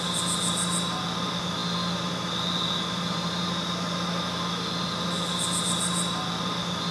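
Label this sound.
hum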